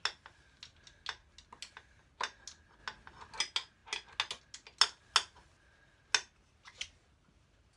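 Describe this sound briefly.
Socket ratchet from a Halfords set clicking in short, irregular strokes as it loosens a rear-shock mounting nut on a Yamaha MT-07.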